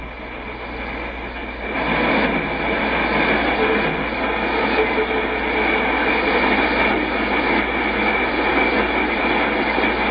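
Shortwave static and hiss from a Yaesu FTdx10 receiver in AM mode. About two seconds in, as the dial settles on 17,780 kHz, a weak signal comes up through the noise, and it then holds steady.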